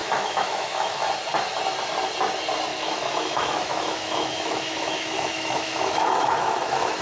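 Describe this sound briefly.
Electric hand mixer running steadily, its beaters whipping egg yolks and sugar in a glass bowl and rattling against the glass.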